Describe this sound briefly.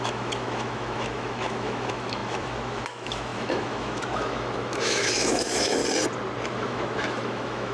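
Bibim guksu noodles being slurped.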